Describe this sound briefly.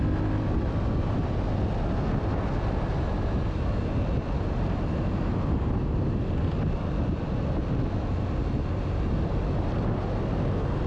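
Wind rushing over the microphone of a helmet-mounted camera as a motorcycle is ridden along at road speed, with the bike's engine running steadily underneath.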